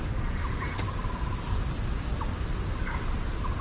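A steady high-pitched chorus of insects in the trees, growing a little louder near the end, with a few brief chirps and a low rumble underneath.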